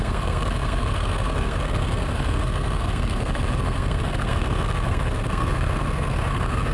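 An engine idling with a steady low rumble, heard from inside a vehicle cab, with a thin steady whine running over it.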